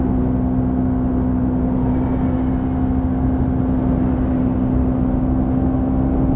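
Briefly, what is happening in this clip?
Bajaj Pulsar NS200 FI's single-cylinder engine under load on a climb, heard from on board.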